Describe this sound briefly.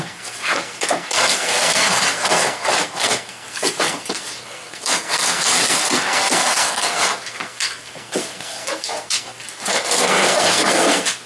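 Cardboard shipping boxes being handled and opened: scattered knocks and scrapes of hands on cardboard, with rasping stretches as packing tape is cut and pulled.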